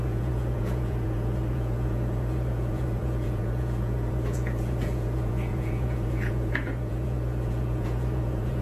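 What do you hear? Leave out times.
A steady low hum with several even tones, like a running appliance or electrical hum, unchanged throughout. A few faint clicks and taps from a plastic measuring cup against a squeeze bottle sound over it.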